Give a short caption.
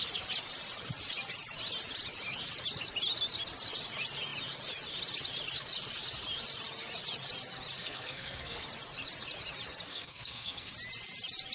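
A flock of white-eyes (pleci) twittering together: a dense, continuous chatter of many overlapping, high-pitched short chirps and trills.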